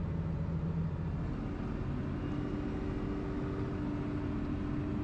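Case IH MXM 155 tractor's diesel engine running steadily under load while ploughing. Its hum changes pitch about two seconds in.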